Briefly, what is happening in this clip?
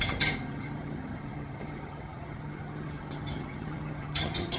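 Metal ladle stirring and scraping inside a steel pressure-cooker pot on a gas stove.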